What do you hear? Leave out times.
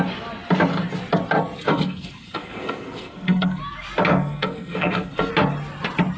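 Sharp clicks and knocks of hands working at a backhoe engine's alternator and its wiring connector, with people talking indistinctly through it.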